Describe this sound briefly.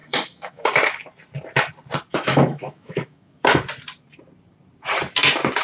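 Cardboard boxes and packaging rustling and scraping as a hobby box of trading cards is pulled from its cardboard shipping case and handled: a run of irregular scuffs and crinkles.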